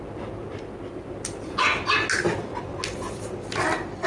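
A dog barking: a run of short, separate barks starting about one and a half seconds in.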